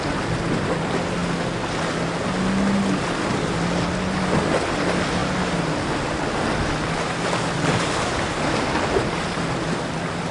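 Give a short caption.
Motorboat engine running steadily with a low, slightly wavering hum, over wind on the microphone and the wash of water.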